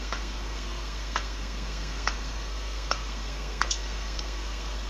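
Computer mouse button clicking: about seven faint, short clicks at irregular spacing over low room tone.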